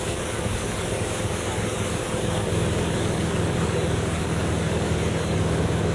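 Tow boat's engine running steadily at speed under the rush of its wake and spray, with wind on the microphone.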